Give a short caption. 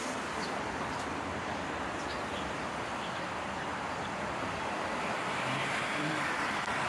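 Street traffic: a steady wash of noise from cars on a busy road.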